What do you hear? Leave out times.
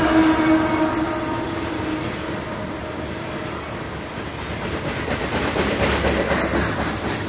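Coal hopper cars of a freight train rolling past with a steady rumble and regular clicking of wheels over the rail joints.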